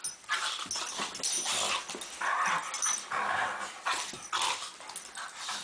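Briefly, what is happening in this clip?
Two dogs, a beagle mix and a pit bull, play-mouthing and licking at each other's faces: a continuous run of short, irregular breathy snuffles and mouth noises.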